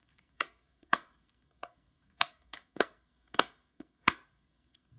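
Silicone domes of a classic dimple fidget toy being pressed and popping through, about ten sharp clicks at an uneven pace, the last near the end the loudest.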